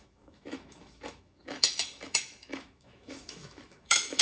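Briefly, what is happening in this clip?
Eating at the table.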